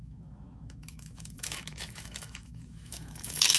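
Crinkling and rustling of small plastic bead packaging being opened. Near the end comes a short, brighter clatter as glass beads are tipped into a plastic bead tray.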